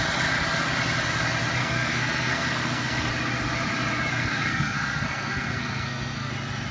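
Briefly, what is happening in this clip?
Ford Super Duty pickup's engine running under load while its wheels spin in mud as it is towed free on a strap. The engine note holds steady.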